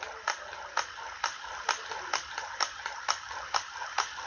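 Magnetic gyro wheel toy spinning along its metal wire rail, with an even run of sharp clicks, about two a second.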